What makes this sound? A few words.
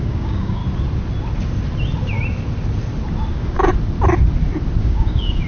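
chirps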